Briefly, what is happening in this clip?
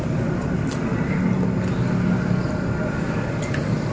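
Steady low rumble of background noise, with a few faint clicks.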